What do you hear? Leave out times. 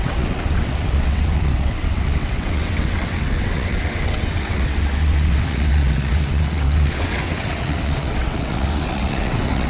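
Light vans and a police car pulling out and driving past one after another, their engines a low rumble throughout.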